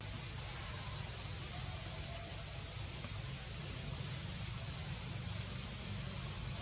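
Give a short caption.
Steady high-pitched insect drone over a low rumble, with a few faint ticks.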